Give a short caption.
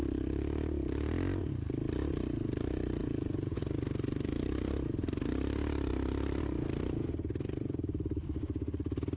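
Sport quad (ATV) engine running hard under throttle.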